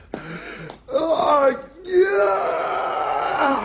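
A person's voice making long, drawn-out wordless wails or moans. A short wavering one comes about a second in, then a longer held one follows.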